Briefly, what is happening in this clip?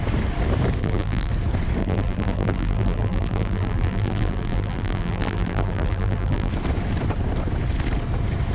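Heavy wind buffeting the microphone of a camera on a moving bicycle, with frequent small knocks and rattles from the ride over rough ground.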